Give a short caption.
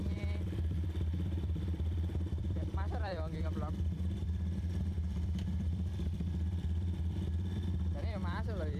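Honda Tiger's single-cylinder four-stroke engine idling steadily through an aftermarket stainless exhaust, loud and even throughout.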